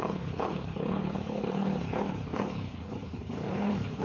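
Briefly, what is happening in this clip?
Yamaha NMAX v1 scooter's single-cylinder engine, bored out to 230cc with a JVT cylinder head, running loudly through a JVT aftermarket exhaust with an uneven, pulsing sound.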